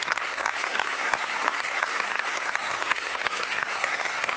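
A large audience clapping steadily in a sustained ovation: a dense, even wash of many hands clapping.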